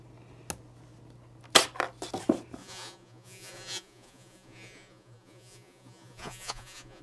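Handling noise from a laptop being picked up and moved on a desk: a few sharp knocks and clicks, loudest about two seconds in, and a brief rubbing sound, over a low steady hum.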